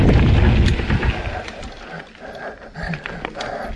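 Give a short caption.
Mountain bike riding down rough trail steps: tyres rumbling on dirt.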